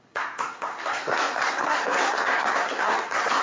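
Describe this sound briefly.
Audience applauding.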